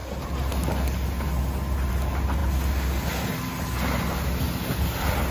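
Steady rushing noise of a large blaze being doused by fire hoses, over a deep continuous rumble.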